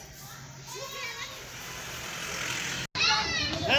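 Children's voices and chatter, faint and distant at first; after an abrupt cut about three seconds in, a child's high voice close by and louder.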